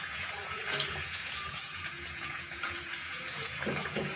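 Samosas deep-frying in hot oil in a kadhai: a steady sizzle with scattered sharp crackles and pops.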